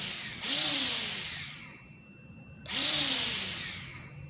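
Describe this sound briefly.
Electric motor of a Xenon CDGT360 12-volt cordless grass trimmer, held in the hand and running with no load. It is switched on in three short blips, each spinning up and coasting down.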